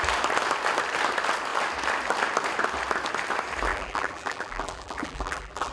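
Audience applauding: dense, even clapping from many hands that thins out and grows quieter near the end.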